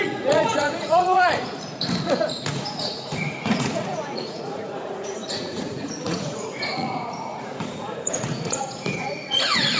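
Basketball game in a large gym hall: the ball bouncing on the hardwood court, short high sneaker squeaks, and players' voices calling out, loudest in the first second or two.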